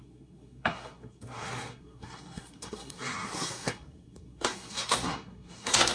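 Groceries being handled on a table: rustling and knocking as a cardboard pasta box is set down and food cans are picked up, in two spells of a few seconds each.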